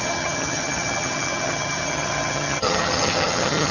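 Steady machine hiss and hum with faint high whining tones. About two and a half seconds in it changes abruptly to a lower, fuller steady hum.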